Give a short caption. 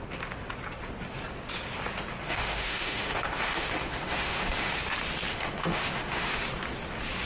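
Large green wrapping leaves being handled, rustled and cut with scissors: scattered crinkling, snips and small clicks.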